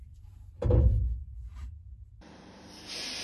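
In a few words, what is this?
sandblaster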